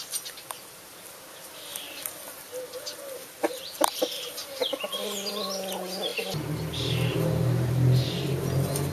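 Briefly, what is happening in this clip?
Domestic hens foraging, with clucks, sharp clicks and wing flaps, while small wild birds chirp high above them.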